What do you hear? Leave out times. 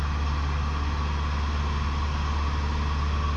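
Cessna 152's Lycoming O-235 four-cylinder engine and propeller droning steadily in cruise flight, with a steady whine above the low drone.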